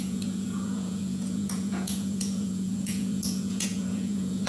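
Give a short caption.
A spoon and small ceramic bowl clinking against a glass baking dish and steel counter.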